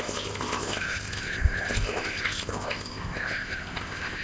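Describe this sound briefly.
Spinning reel being cranked steadily on a lure retrieve, its gears giving a faint, even whir.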